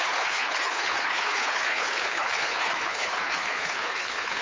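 Audience applauding: steady, dense clapping from a crowd of spectators.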